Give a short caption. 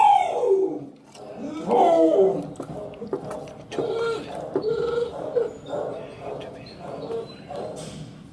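A dog vocalizing close by.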